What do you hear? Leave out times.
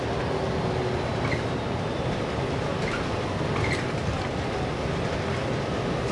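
Inside a moving New Flyer XDE60 diesel-electric hybrid articulated bus: a steady rumble of the drivetrain and road noise, with a few sharp clicks and rattles from the cabin.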